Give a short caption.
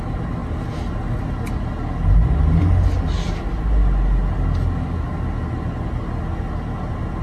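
Car engine idling steadily, heard from inside the cabin as a low, even hum.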